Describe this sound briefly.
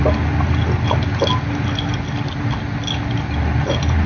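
Puppy lapping water from a plastic bowl: irregular small wet clicks and splashes. A steady low hum runs under it.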